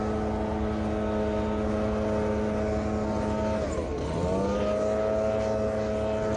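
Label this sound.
truck engine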